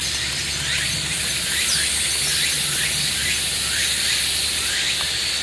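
A flock of Japanese white-eyes giving short, thin downslurred contact calls, two or three a second, over a steady high hiss.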